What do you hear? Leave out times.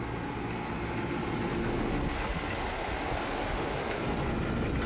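Outdoor air conditioner condensing units running: a steady fan rush with a low compressor hum, growing louder as the Rheem Classic X unit is approached. That unit's compressor doesn't sound so good.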